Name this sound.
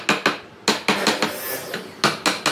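hammer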